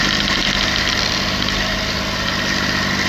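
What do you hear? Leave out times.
Off-road vehicle's engine running steadily at low speed as it drives along a sand beach, heard from the outside of the body.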